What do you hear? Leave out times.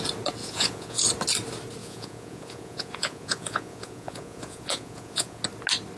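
Small handling noises: scattered clicks and rustles as a makeup tube and a pad are handled.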